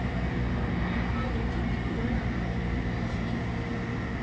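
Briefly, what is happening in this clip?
Running noise inside the motor car of a JR E531 series electric train slowing from about 120 to 90 km/h: steady wheel-on-rail rumble with motor and gear tones that fall in pitch as the train slows.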